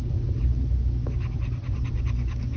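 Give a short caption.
Colored pencil scratching on paper in many quick, light strokes as a drawing is colored in. The paper rests on a tablet.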